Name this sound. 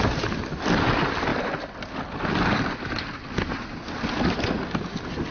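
palm fronds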